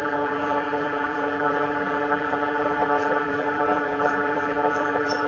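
Leningrad 010 Stereo radio receiver on the medium-wave band with no station coming in: its speaker gives a steady hum with a stack of overtones over faint hiss, the sound of interference rather than a broadcast.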